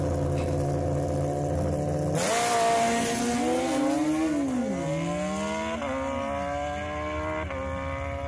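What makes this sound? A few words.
motorcycle engine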